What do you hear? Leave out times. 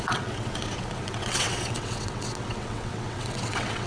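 Thick glossy card-stock pages of a spiral-bound wall calendar being flipped by hand.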